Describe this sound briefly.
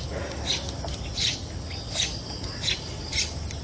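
Sparrows chirping.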